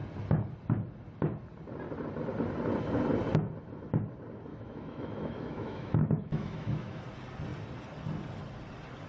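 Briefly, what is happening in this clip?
Fireworks display.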